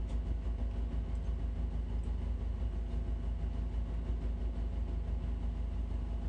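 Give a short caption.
Tugboat's diesel engines running steadily: a loud, deep, even drone with a fast pulse and a few steady tones over it.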